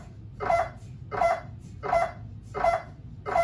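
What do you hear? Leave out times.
GE Signa Excite 1.5T MRI scanner's gradient coils running an axial diffusion-weighted echo-planar (DWI EPI) sequence.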